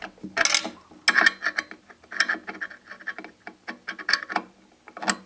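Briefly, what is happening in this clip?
Small box-end wrench tightening a nut on a bolt: irregular metal clicks and clinks as the wrench is turned and reset on the nut.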